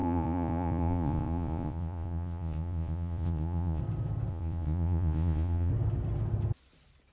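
City bus running, heard from inside the passenger cabin: a steady low rumble with a hum whose pitch steps up or down about two seconds in and again a little later. It cuts off suddenly near the end.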